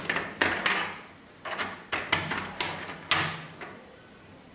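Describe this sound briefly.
3D-printed plastic model train track pieces being handled and snapped together on a wooden table: irregular clicks, taps and short scrapes of hard plastic, with short pauses between them.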